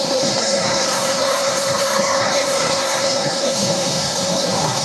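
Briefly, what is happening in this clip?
Shop vacuum (wet/dry vac) switched on.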